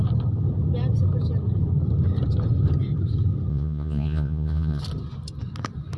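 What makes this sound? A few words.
car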